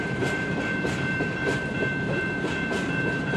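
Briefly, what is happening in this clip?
Freight train rolling past at close range.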